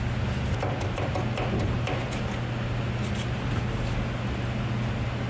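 A quick run of small sharp clicks and knocks, then a couple of fainter ones, as the fuel line fitting and its clamp are worked off the outlet pipe of a 1967 Ford Mustang's fuel tank sending unit by gloved hands. A steady low hum runs underneath.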